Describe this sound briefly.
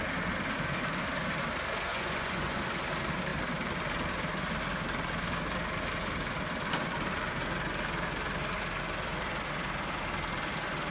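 Massey Ferguson 385 tractor's diesel engine running steadily under load as it pulls a potato digger through the soil, mixed with the digger's working noise.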